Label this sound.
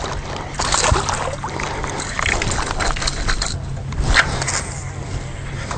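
fishing lure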